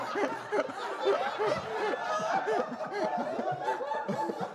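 Several men laughing together, short overlapping chuckles and snickers running throughout, with a few half-spoken sounds mixed in.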